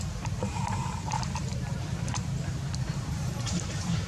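Outdoor background noise: a steady low rumble with scattered light clicks and ticks.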